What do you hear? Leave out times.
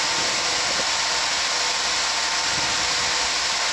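Steady, even hiss with faint steady humming tones under it, and no distinct event: the background noise of an open audio feed between calls.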